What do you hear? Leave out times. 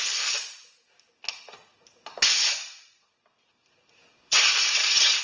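A compressed-air blow gun hissing as it blows dirt and debris off a lawnmower engine.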